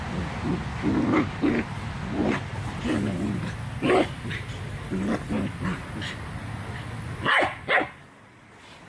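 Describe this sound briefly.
A Great Dane and a West Highland white terrier play-fighting: scattered short barks, yips and play growls.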